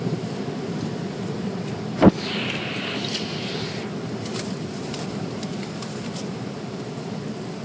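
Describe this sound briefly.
Steady hum of a car's running engine and cabin, heard from inside as it rolls out of a car wash tunnel.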